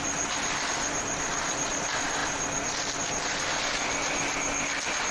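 Small engine of a vibrating power screed running steadily as it is pulled across wet concrete, with a few faint scrapes of a rake in the concrete.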